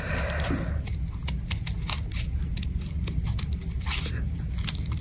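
Fairly large scissors making faint, irregular snips through thick folded paper.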